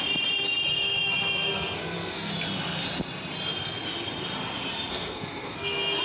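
Street traffic noise: passing vehicles, with a held high tone for about a second and a half near the start and again briefly near the end.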